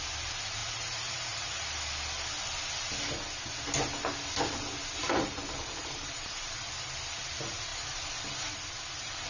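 Grated carrots sizzling in ghee in a kadhai, a steady hiss as they are roasted to cook off their water. A wooden spatula clicks and scrapes against the pan a few times about three and a half to five seconds in, and again near the end.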